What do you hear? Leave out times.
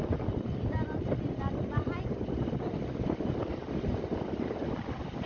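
Engine and road noise of a vehicle driving steadily along a concrete road, with wind buffeting the microphone.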